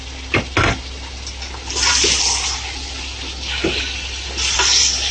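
Onions and bitter-gourd seeds frying in oil in a metal pot, stirred with a spatula. There are two sharp knocks of the spatula against the pot about a second in, then sizzling and scraping that swells twice.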